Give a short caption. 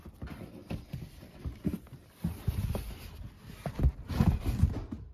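Cardboard handling: a small white box scraping and rubbing against a corrugated shipping carton as it is pulled out and turned over in the hand.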